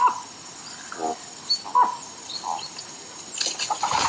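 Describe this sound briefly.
Woodpigeons at the water's edge.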